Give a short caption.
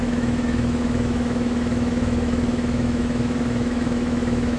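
A steady machine hum: a constant low tone with a fainter overtone over an even background noise, unchanging throughout.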